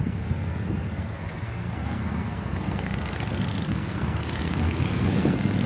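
Road traffic going by on a city street, with wind buffeting the microphone; the low rumble swells near the end.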